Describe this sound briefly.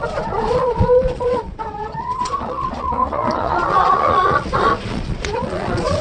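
A flock of hens clucking and calling, a steady run of short overlapping calls, with scattered sharp taps as they peck at a hanging cabbage head.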